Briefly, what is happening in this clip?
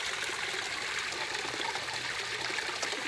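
Water trickling and splashing steadily into a garden fish pond.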